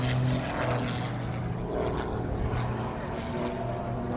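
Propeller engine of an aerobatic display plane droning overhead with a steady pitch that shifts a little as it flies.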